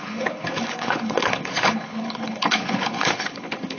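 Handling noise: a handful of sharp, irregular clicks and taps, roughly a second apart, from objects being handled close to the microphone, over a faint steady low hum.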